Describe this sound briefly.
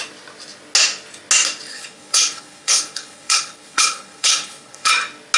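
A kitchen utensil knocking repeatedly against a mixing bowl while cheesecake filling is poured out and scraped into a pan.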